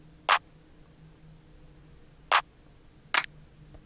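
Clean clap sample from a drum kit playing back in a beat: three sharp claps, about half a second in, about two and a half seconds in, and a softer one just after, over a faint steady hum.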